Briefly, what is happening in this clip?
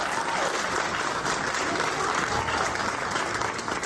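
A crowd applauding steadily, with a few shouted cheers heard over the clapping.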